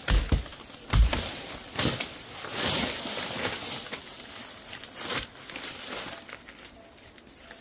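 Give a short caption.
A steady, high-pitched insect drone.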